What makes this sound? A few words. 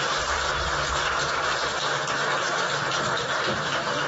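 crackling noise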